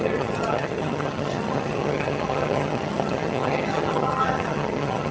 Standort: Gleis 7. Blick Richtung Gleis.
Kurzbeschreibung: Geräuschkulisse des Bahnhofs, Ansage, Einfahrt ICE, Fahrgäste, Abfahrt ICE.
Field Recording für die Publikation von Gerhard Paul, Ralph Schock (Hg.) (2013): Sound des Jahrhunderts. Geräusche, Töne, Stimmen - 1889 bis heute (Buch, DVD). Bonn: Bundeszentrale für politische Bildung. ISBN: 978-3-8389-7096-7